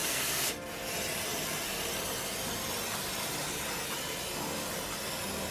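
Aerosol cleaner sprayed into a scooter's CVT housing: a short burst, then a long, steady hiss of spray lasting about five seconds.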